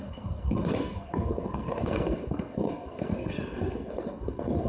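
New Year's firecrackers and aerial fireworks going off across the city: a continuous crackle and rumble of distant bangs, with several sharper, louder reports scattered through.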